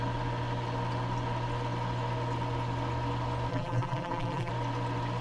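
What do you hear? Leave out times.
Reef aquarium sump running: a steady electric hum from the pump with water moving through it. Two small clicks come through.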